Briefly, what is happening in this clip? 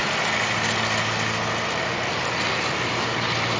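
Steady low hum of a running engine.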